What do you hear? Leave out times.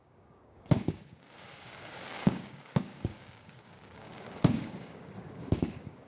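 Aerial firework shells bursting in a display: a steady run of sharp bangs, sometimes several in quick succession, with stretches of rushing noise between them.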